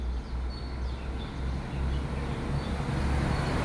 丹路, 南迴公路 Shizi Township - Bird call
Beside the road, Chicken roar, in the morning, Traffic sound, Bird call
Binaural recordings, Sony PCM D100+ Soundman OKM II
Shizi Township, Pingtung County, Taiwan, 28 March 2018